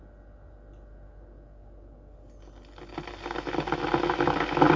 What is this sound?
Sound effects > Objects / House appliances
Electric kettle bought to boil, picked up, and used for tea
kettle, kitchen